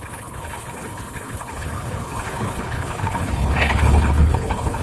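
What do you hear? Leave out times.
Peugeot 307 four-cylinder engine idling, heard close up in the engine bay.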